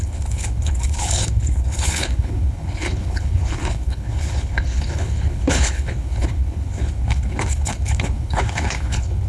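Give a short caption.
Close-up chewing of a mouthful of breaded chicken katsu, with irregular crunches and wet mouth clicks, over a steady low hum.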